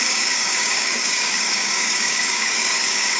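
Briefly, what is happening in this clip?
Sawmill band saw running steadily, its blade cutting through wooden planks pushed along its table by hand.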